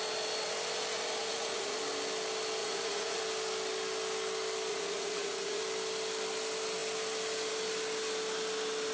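Fantom Fury upright vacuum cleaner running steadily with a strong, even motor whine as it is pushed over carpet, sucking up pine-pellet cat litter.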